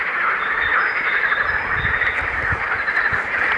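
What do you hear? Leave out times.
A steady chorus of many frogs calling together from the marsh pond. Short, high notes repeat faintly above it, and low rumbles of wind come and go on the microphone.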